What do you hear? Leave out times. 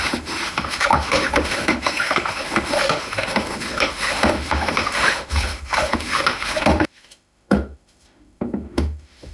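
Salt water in a plastic tub being stirred with a metal rod: water sloshing and swirling, with many small clicks and scrapes where the rod rubs against the tub.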